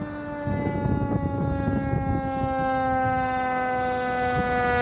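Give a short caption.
Fire engine's siren: a long wail falling slowly in pitch.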